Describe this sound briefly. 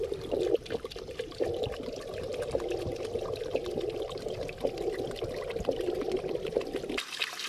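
Muffled water sound heard underwater, strongest in a low band.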